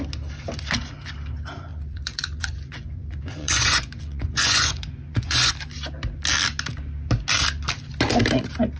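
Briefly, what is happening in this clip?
Tombow Mono adhesive runner drawn across the backs of paper pieces in short ripping strokes, with paper rustling as the pieces are handled and pressed down.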